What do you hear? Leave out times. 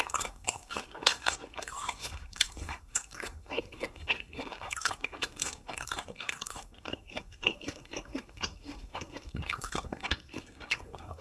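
Close-miked eating: chewing and crunching of beef intestines and fire-noodle wraps, a dense, continuous run of sharp crunches and clicks.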